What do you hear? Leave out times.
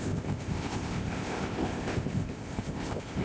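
Coal train's freight cars rolling past at low speed, a steady rumble with steel wheels clicking over the rail joints.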